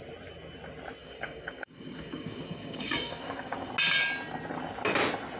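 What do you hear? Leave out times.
A steady high trill of insects in the background.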